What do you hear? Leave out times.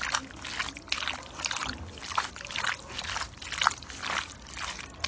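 Raw liver pieces in a wet marinade being mixed in a bowl.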